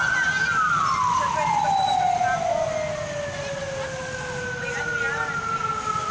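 A siren rises quickly at the start, then winds down in one long, slowly falling wail, with a second, higher tone falling more gently alongside it. Low traffic rumble runs underneath.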